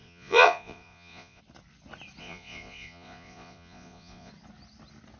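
A short loud shout, then the quick patter of several runners' footsteps on a track as a group sets off.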